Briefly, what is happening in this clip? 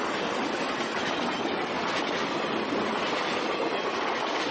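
Canadian Pacific double-stack intermodal freight cars rolling past close by: a steady, loud rush of steel wheels on rail, with repeated clacks over the rail joints.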